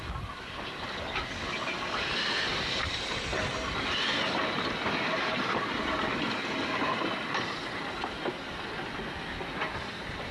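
Narrow-gauge steam tank engine moving slowly, with steam hissing from its open cylinder drain cocks. A few sharp clanks and clicks from the wheels and motion come through now and then, the clearest one about seven and a half seconds in.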